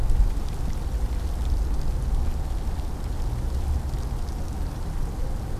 light snow, spoken words and whisperings, wind, snowflakes ...